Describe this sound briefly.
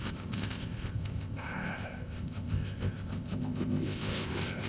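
A cloth rag rubbing back and forth against a fiberglass boat hull, wiping a scraped spot clean with acetone before sanding, in repeated scratchy strokes.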